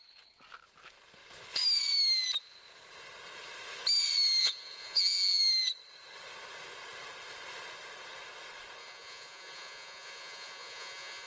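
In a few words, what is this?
firework fountain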